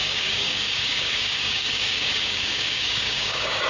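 Steady hiss of steam. Near the end, the rhythmic exhaust beat of a working steam locomotive fades in, about four beats a second.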